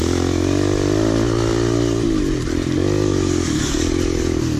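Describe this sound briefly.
Kawasaki KLX dirt bike's small single-cylinder four-stroke engine heard onboard.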